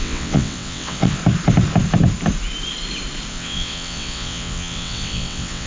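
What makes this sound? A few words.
fishing reel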